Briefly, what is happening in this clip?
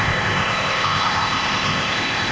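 Boeing 767-300 jet engines running at low taxi power as the airliner rolls along the ground: a steady jet rumble and hiss with a thin, high whine held on top.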